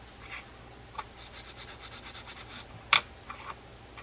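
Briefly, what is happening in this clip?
Steel wool scrubbed quickly back and forth on a small brass part of a vintage fishing reel, buffing off grime, in two bouts of rapid scratchy strokes.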